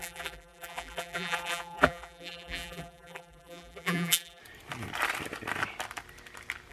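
Plastic pouch crinkling as it is squeezed and pulled at by hand and will not tear open, with scattered sharp clicks and knocks, the loudest about one and a half seconds in.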